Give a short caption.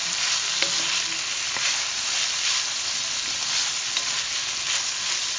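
Beef and asparagus sizzling in a wok with a steady frying hiss.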